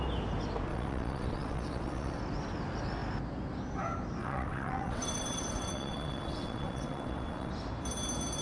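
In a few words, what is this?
telephone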